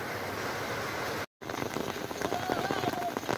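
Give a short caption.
Steady rain falling and streaming off a roof edge.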